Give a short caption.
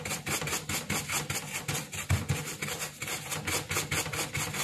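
Soft brush scrubbing back and forth over the solder side of a printed circuit board, cleaning the freshly resoldered joints.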